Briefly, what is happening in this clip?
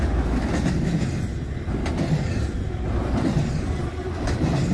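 Freight cars of a doublestack intermodal train rolling past at speed: the steel wheels click in a steady, repeating rhythm over a constant rumble.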